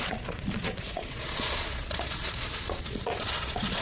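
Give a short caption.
Raw semai vermicelli sizzling in hot ghee in a metal wok: a steady frying hiss with scattered light clicks and rustles as the last strands are shaken in from the packet.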